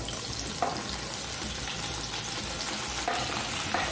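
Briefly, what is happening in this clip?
Slices of Tuscan sausage sizzling as they hit hot olive oil in a nonstick pan. The frying hiss starts suddenly and runs steadily. A few light knocks come as the slices are scraped off a wooden cutting board with a wooden spoon.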